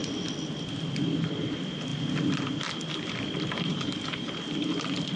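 Wood campfire crackling with scattered sharp pops, the two loudest about two and a half seconds in, and food sizzling on a grill grate over the flames.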